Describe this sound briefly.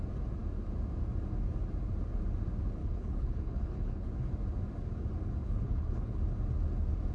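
Steady low rumble of road and engine noise inside a moving car's cabin.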